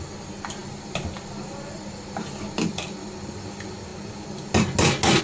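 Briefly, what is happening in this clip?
Steel ladle stirring curry in an aluminium pressure cooker: faint scrapes and taps.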